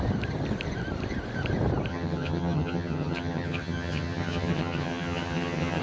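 Wind blowing across the microphone over breaking surf, with a faint, regular ticking about two to three times a second.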